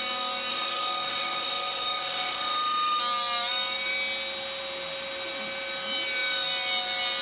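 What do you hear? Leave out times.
CNC router's spindle whining steadily as its bit facing-cuts across the top of a redwood board, over the steady noise of the dust-collection vacuum, which is louder than the machine itself.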